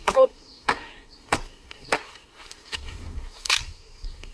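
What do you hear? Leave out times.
Machete chopping into wooden sticks.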